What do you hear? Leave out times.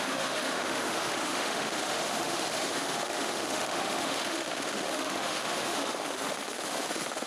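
Eurocopter AS350 single-turbine helicopter with a three-blade main rotor, running steadily as it comes down into a low hover and sets down on its skids. Gusty wind buffets the microphone.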